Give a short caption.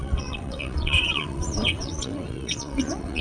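Birdsong played back from an interactive bird-call exhibit: a small songbird's quick, high chirps and short trills repeating throughout. A few low thumps sound under it.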